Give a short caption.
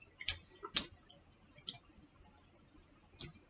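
Irregular sharp clicks and clinks of a drinking glass and a citrus juicer being handled and set down on a table.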